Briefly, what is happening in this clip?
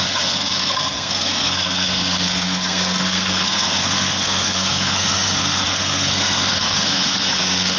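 Rice combine harvester running steadily as it cuts and threshes rice: a constant engine hum under a dense mechanical noise.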